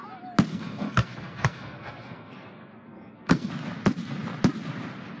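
Aerial fireworks shells bursting in two quick sets of three sharp bangs, the sets about three seconds apart, each bang trailing a short low echo.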